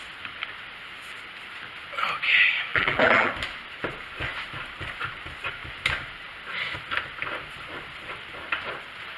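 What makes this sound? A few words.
impact wrench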